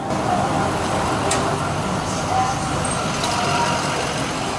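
A motor vehicle running on the street, with indistinct voices around it and two brief sharp clicks.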